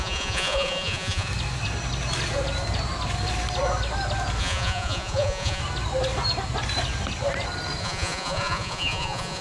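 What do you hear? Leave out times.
Chickens.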